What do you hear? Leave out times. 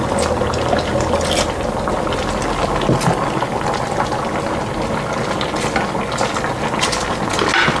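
Pot of pork puchero bubbling steadily.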